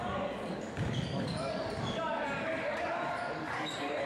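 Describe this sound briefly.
Basketball game in a gymnasium: a ball being dribbled on a hardwood floor amid many voices of players, coaches and spectators calling and shouting, all echoing in the large hall.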